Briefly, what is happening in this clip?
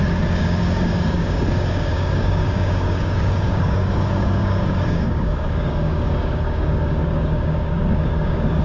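Motorcycle engine running steadily while riding along a road, with road and wind noise.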